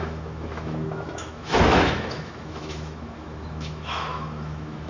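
A heavy cardboard box set down with a thud on top of a metal cart about one and a half seconds in, with a few lighter knocks before and after, over a steady low hum.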